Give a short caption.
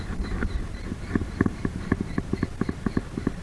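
Spinning reel (Shimano FX 1000) being cranked on a lure retrieve: a quick run of clicks and ticks.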